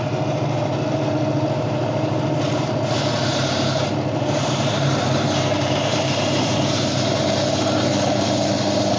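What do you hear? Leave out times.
Gryphon diamond bandsaw running with a steady motor hum.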